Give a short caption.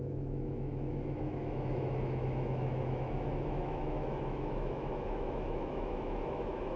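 Dark, low rumbling drone laid over the footage as a horror soundtrack.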